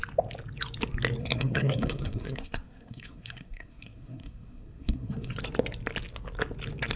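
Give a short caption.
Close-miked wet chewing of soft jelly candy, with a dense stream of small sticky clicks from the mouth.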